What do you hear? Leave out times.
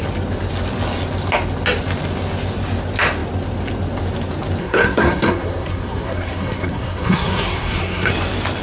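Wooden spoon stirring fusilli in thick tomato sauce in a stainless steel pan.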